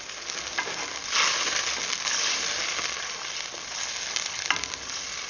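Chicken and vegetables simmering in stock in a stainless steel pan as a spoon stirs them: a sizzling, bubbling hiss that swells about a second in, with two light clicks, about half a second in and near the end.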